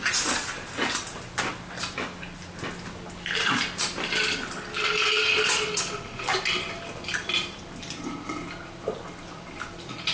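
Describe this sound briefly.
Close-miked eating of buttery seafood: wet chewing, lip smacking and sucking, with many small clicks and a few louder, longer slurps.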